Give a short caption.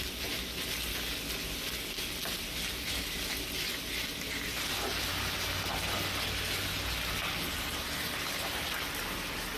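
Ground beef sizzling as it browns in a nonstick frying pan, with a slotted spatula scraping and tapping the pan as it breaks up the meat.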